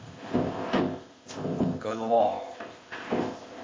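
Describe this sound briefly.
A large acrylic wet-dry trickle filter is slid and bumped into a wooden aquarium stand.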